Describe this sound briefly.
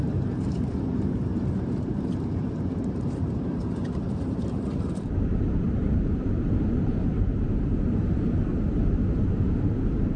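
Steady low rumble of a Boeing 787-8 airliner's cabin in flight, its engine and airflow noise heard from inside the cabin.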